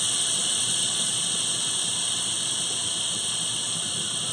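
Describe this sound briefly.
Steam hissing out of a Tupperware microwave pressure cooker's release valve as it is vented by hand to let the pressure down after cooking. A steady hiss that slowly gets quieter as the pressure drops.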